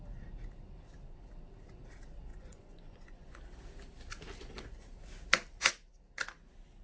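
Fingers pressing and rubbing soft dough into a plastic cookie stamp mould, with small handling clicks and rustles; a little after five seconds in come three sharp taps, the loudest sounds.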